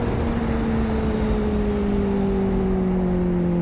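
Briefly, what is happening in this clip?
Kawasaki Ninja H2's supercharged inline-four engine, heard from the rider's seat, running at a steady high pitch that sags slowly.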